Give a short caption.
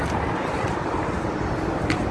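Steady low wind noise on the microphone over distant road traffic, with a few light clicks of footsteps on pavement.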